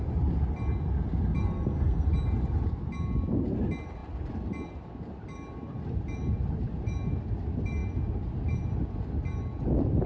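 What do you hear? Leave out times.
ALCO RS-1 road switcher's turbocharged six-cylinder 539 diesel engine running as the locomotive moves a string of loaded hopper cars.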